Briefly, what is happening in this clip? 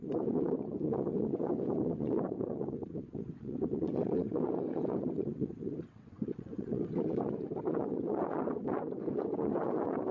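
Wind noise on the microphone throughout, over splashing and sloshing of water as people wade through shallow water and scoop with a basket.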